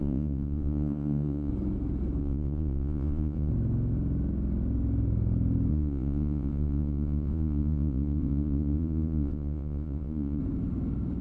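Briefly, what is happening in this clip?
Suzuki V-Strom 650's 645 cc V-twin engine running under way, its pitch rising and falling repeatedly as speed changes.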